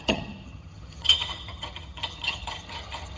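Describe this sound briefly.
Metal-on-metal handling at a car's front wheel hub and brake rotor.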